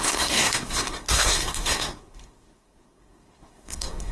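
Foil trading-card pack wrapper crinkling and tearing open, with one louder tear about a second in. Near the end comes a brief rustle as the cards slide out.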